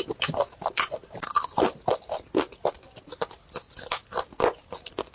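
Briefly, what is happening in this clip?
Crunching and chewing of pieces of clay pot coated in creamy clay paste: a rapid, irregular run of sharp crisp cracks with softer wet chewing between them.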